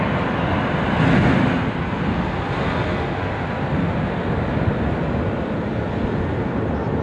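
Steady jet aircraft noise at an airport, mixed with wind on the microphone, swelling briefly about one and a half seconds in.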